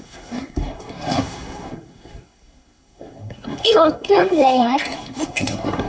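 Mostly quiet room tone with a few faint small knocks, and a child's voice speaking softly for about a second near the middle.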